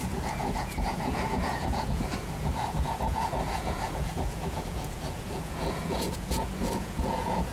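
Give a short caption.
Soft scratching and rubbing of a glue bottle's nozzle tip dragged across chipboard as a squeezed plastic bottle lays down lines of glue, with many small clicks.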